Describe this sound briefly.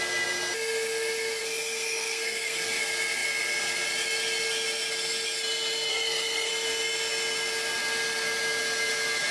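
CNC machine milling hardwood: a palm router spinning a small two-flute carbide bit runs steadily, over the rush of a dust-collection vacuum and a wavering whine from the machine's stepper motors as the gantry moves.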